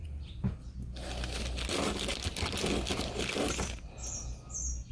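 Thin plastic bag crinkling as it is handled, from about one to four seconds in. Near the end, a bird chirps faintly several times.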